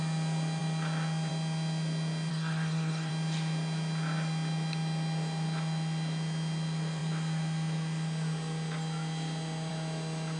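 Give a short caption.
Small desktop CNC PCB milling machine running a job.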